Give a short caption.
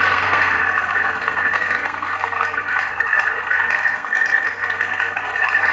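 Coconut grater machine running with its grating head spinning at speed, giving a loud, harsh, steady rattling whir over a low hum. The noise is the machine's fault: the owner puts it down to a worn or damaged bearing.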